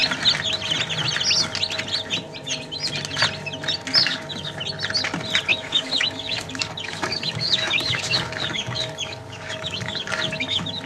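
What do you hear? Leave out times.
A crowd of newly hatched chicks of the Kosovo tricoloured and Piklajka breeds peeping continuously in the hatching tray of an incubator, over a steady hum.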